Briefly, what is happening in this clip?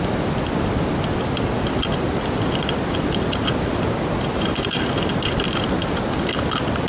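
A mating pair of small hosotora-kamikiri longhorn beetles, recorded very close: faint, irregular clicks and scratches in clusters.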